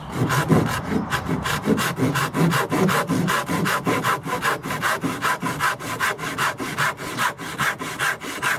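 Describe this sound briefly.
Hand saw cutting through a timber batten.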